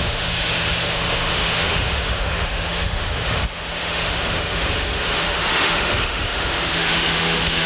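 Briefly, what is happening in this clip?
John Deere tractor engine running steadily under load, pulling a trailed mower-conditioner whose cutting and conditioning gear adds a wide rushing whirr.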